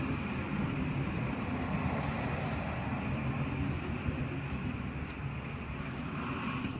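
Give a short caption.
Ford Escape 3.0 L V6 engine running steadily at idle.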